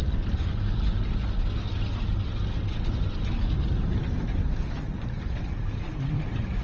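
Small runabout boat's motor running steadily as the boat moves through shallow water, a loud low rumble with a fluctuating buffeting that is partly wind on the microphone.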